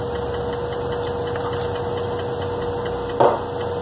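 A steady electrical hum, with one sharp knock about three and a half seconds in.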